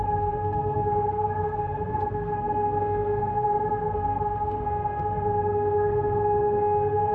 köln, hohenzollernbrücke - sirens testing, all clear signal
city wide sirens test, churchbells, wind, sounds of nearby train bridge